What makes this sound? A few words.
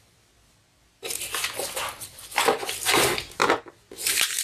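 plastic bag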